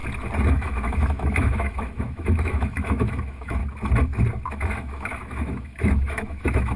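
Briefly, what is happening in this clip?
Water splashing and slapping against the hull of an Optimist sailing dinghy under way, a steady rush broken by many irregular knocks and slaps.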